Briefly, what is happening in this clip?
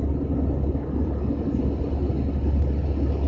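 Cabin noise of an Airbus A319 climbing after takeoff, heard inside the cabin beside the wing engine: a loud, steady, deep rumble of the jet engine and airflow.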